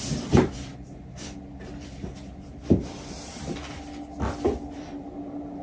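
Books being pulled off a wooden shelf and stacked in the arm: about four soft knocks, two of them close together near the end.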